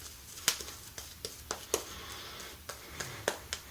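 Shaving brush working lather over the face: faint, irregular wet clicks and squishes of bristles and lather against skin, a few each second.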